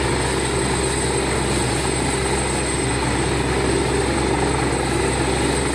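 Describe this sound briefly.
Helicopter running on the ground with its rotors turning, a steady, unchanging engine-and-rotor sound with a thin high whine over it.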